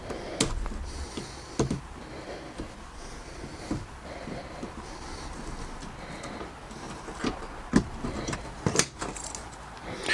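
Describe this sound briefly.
Metal keys and a pin-tumbler lock cylinder clinking and clicking as the cylinder is handled and taken apart with its key, with scattered sharp metallic clicks.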